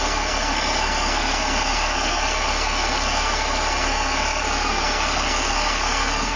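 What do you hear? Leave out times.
Diesel engine of a truck carrying a Palfinger SPK23500 knuckle-boom crane, running steadily while it powers the crane's hydraulics as the boom moves.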